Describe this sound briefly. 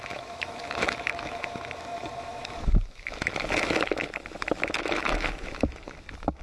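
Freshwater rinse shower spraying down onto a scuba diver's gear and splattering on the camera housing, a dense pattering like heavy rain.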